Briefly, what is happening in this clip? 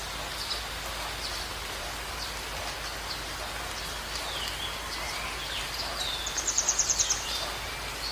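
Songbirds over a steady rush of water.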